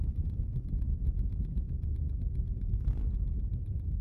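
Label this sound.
rumble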